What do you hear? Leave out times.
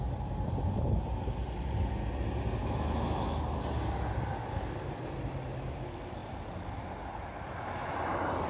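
City bus pulling away and driving past close by on a wet street. Its engine rumble builds and is loudest as it passes.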